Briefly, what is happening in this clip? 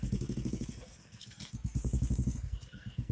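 A motorcycle engine running close by.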